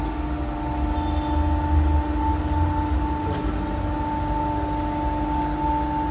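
Automatic wooden cold-press oil mill (marachekku) running, its motor-driven wooden pestle grinding a 10 kg seed charge in the mortar as oil drains out. It makes a steady mechanical hum over a low rumble.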